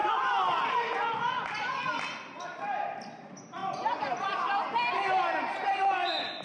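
Youth basketball game in a gym: players and spectators shouting over one another, with the ball bouncing and sneakers squeaking on the hardwood floor, all echoing in the hall. The noise drops off briefly about halfway through and the shouting picks up again near the end.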